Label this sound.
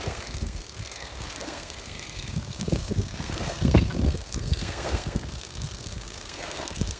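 water trickle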